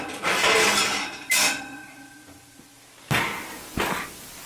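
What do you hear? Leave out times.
A cast iron pot set onto an oven's wire rack.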